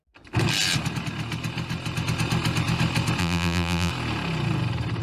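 Small two-stroke single-cylinder engine of a Simson moped running steadily, starting about half a second in, with a short dip and rise in pitch near the end before it fades out.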